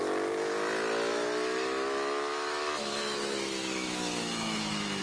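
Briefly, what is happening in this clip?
Sport motorcycle engine heard close up through a helmet camera at speed, its pitch rising and falling again and again as it revs through the gears, over heavy wind rush.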